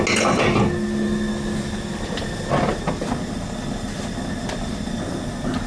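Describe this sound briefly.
Gas blowtorch flame burning steadily as it heats a heat-shrink sleeve on a cable joint.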